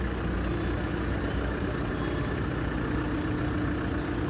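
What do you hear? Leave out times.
Diesel engine of an ACE pick-and-carry crane running steadily at a constant speed.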